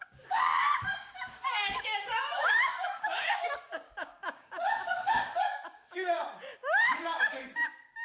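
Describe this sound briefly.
A girl laughing hard in long fits of high-pitched laughter, set off by the punchline of a joke.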